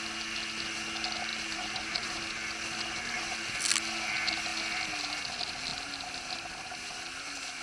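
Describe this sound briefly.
Boat engine running at speed, its pitch dipping and recovering several times, over a steady rush of water and spray.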